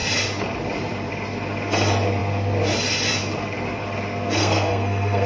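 Electric meat slicer's circular blade cutting half-frozen beef: three slicing passes about two and a half seconds apart, each a hissing cut over the steady hum of the running motor.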